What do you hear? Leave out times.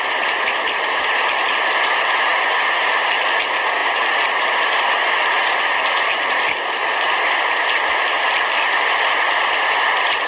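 Heavy rain falling steadily on a roof, a dense even patter.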